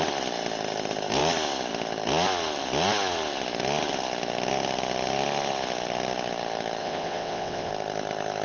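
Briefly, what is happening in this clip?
McCulloch Mac 130 two-stroke chainsaw running steadily at idle.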